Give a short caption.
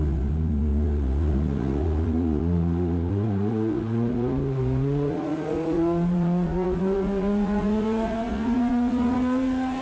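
Toyota Blacktop 20-valve 4A-GE four-cylinder engine doing a full-throttle dyno pull with no exhaust fitted past the modified 2-1 front pipe.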